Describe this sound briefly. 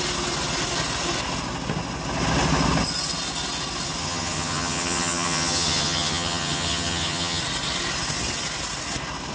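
Homemade band sawmill cutting teak planks: the band blade running through the wood over the steady running of the mill's stationary engine. The cutting noise dips briefly a few times, between passes.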